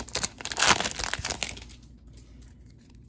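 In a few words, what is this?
foil wrapper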